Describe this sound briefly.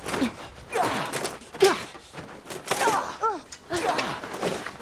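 Steel swords clashing in a sparring fight, with sharp metallic strikes, some ringing briefly, and short grunts and gasps of effort from the fighters.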